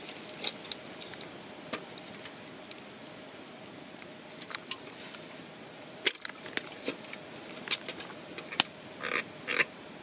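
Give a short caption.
Scattered light metallic clicks and clinks as a lit metal hurricane oil lantern is handled, fingers gripping its wire guard frame and glass globe.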